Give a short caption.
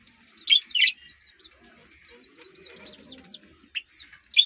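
A flock of budgerigars chattering with many quick, high chirps.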